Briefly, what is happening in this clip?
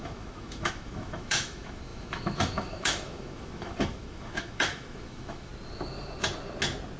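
Small screws and the metal door-spring bracket of a GE dishwasher being fitted by hand, making about a dozen sharp clicks and taps at irregular intervals.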